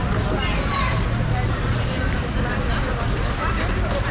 Gdańsk, Polska - IKM picnic 4
Dźwięki nagrano podczas pikniku zrealizowanego przez Instytut Kultury Miejskiej.